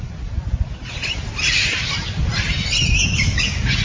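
Animal calls in two short bursts, about a second and a half apart, over a low steady rumble.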